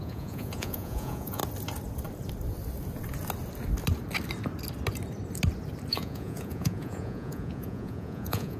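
Several sharp knocks and clinks from firewood and a samovar being handled, three of them loud and spread a second and a half to three seconds apart, over a faint steady background.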